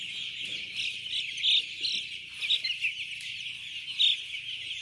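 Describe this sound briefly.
A large flock of day-old chicks peeping continuously, hundreds of high-pitched cheeps overlapping into one dense chorus, with a faint low hum underneath.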